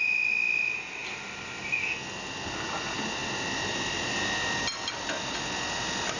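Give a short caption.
MSI ChamferMate chamfering machine's turning head running and cutting a chamfer on a bar end.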